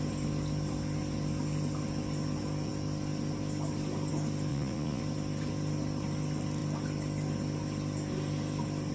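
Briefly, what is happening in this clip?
Aquarium filter pump running with water trickling: a steady hum that does not change.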